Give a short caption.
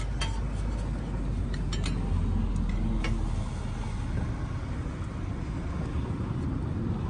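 Metal utensils clicking and scraping on a flat steel griddle: a potato masher pressing and a spatula folding an egg-wrapped burger patty, in a few sharp clicks. Under it runs a steady low rumble.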